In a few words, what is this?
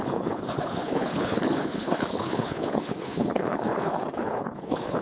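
wind noise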